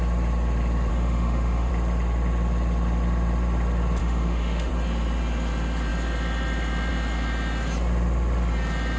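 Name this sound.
tractor engine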